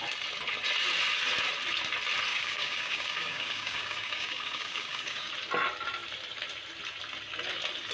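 Boiled mushroom pieces frying in hot mustard oil in a kadhai, a steady hiss of sizzling. There is one brief sharp sound about five and a half seconds in, and a spatula comes in to stir near the end.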